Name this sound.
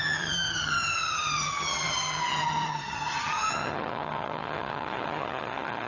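siren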